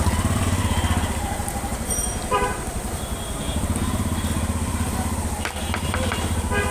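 A motor vehicle engine idling with a steady, low, pulsing rumble. A few sharp clicks come about five and a half seconds in.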